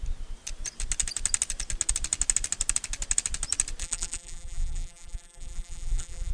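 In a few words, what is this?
fishing reel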